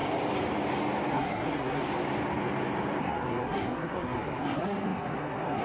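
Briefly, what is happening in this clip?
MTR M-Train electric multiple unit running between stations: a steady rumble of wheels on track with scattered light clicks.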